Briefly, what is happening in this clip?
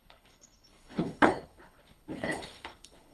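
Steel hammer striking a board on a wooden door frame.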